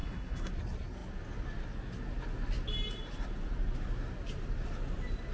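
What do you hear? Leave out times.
City street ambience.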